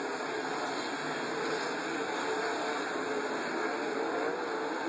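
A pack of World of Outlaws sprint cars, 410 cubic-inch V8s, racing on a dirt oval: a continuous loud engine drone whose pitch rises and falls in waves as the cars lap the track.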